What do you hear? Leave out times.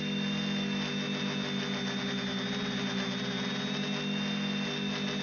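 Drone motors and propellers humming steadily, picked up by the camera on board.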